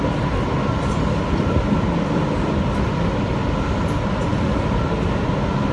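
A Kawasaki R160B subway car with Siemens propulsion running along elevated track, heard from inside the car: a steady rumble of wheels on rail with a thin steady whine over it, and a few faint clicks.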